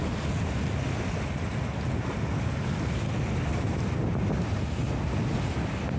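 Steady wind buffeting the microphone, a low uneven rumble, over the rush of open water.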